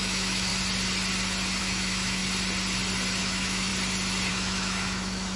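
Hot-air SMD rework station blowing steadily onto a motherboard: a constant hiss of air with a low steady hum, heating the solder under a small coil until it melts so the part can be lifted off.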